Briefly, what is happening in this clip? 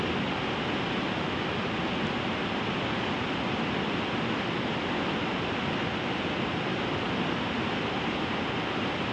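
Whitewater rapids of the River Glaslyn rushing steadily over rocks in a steep gorge.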